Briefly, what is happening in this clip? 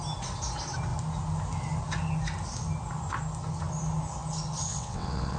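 Small birds chirping now and then over a steady low hum, with light taps and clicks of hands working at a table.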